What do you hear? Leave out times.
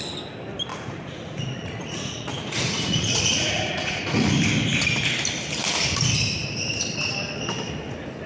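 Badminton doubles play: sharp racket hits on the shuttlecock and sneakers squeaking on the court floor, over a murmur of voices.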